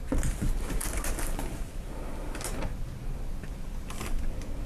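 Hands handling a canvas on a wooden frame: scattered light taps and knocks as fingers and the frame touch, a few of them sharper than the rest.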